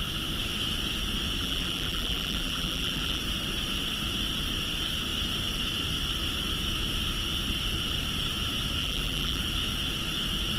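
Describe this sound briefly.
Steady chorus of frogs from nearby rice paddies, a continuous high-pitched calling without breaks.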